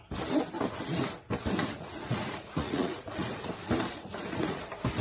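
Plastic cups knocking faintly on a tabletop as they are shuffled and set down, a soft knock about every second.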